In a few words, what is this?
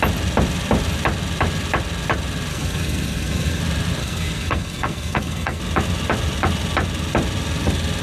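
cleaver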